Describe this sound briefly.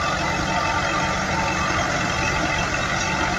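Fiat 640 tractor's diesel engine running steadily at work, powering a tractor-driven thresher, with the thresher's drum adding a steady whirring rush.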